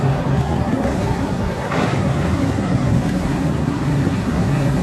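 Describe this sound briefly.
A car driving slowly over wet paved streets, heard from inside the car: a steady engine hum and tyre noise.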